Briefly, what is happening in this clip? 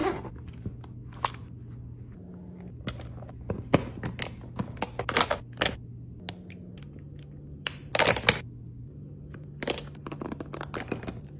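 Hands packing a duffel bag and small cases: irregular rustling, scraping and crinkling with sharp clicks and knocks as items are picked up and set in place. A faint steady low hum runs beneath.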